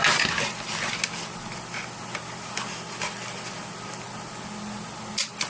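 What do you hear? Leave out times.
Card stock and double-sided craft tape being handled: tape pulled from the roll and laid along a card edge, its backing peeled off, and the card panels pressed down, giving paper rustles and scattered sharp clicks and taps.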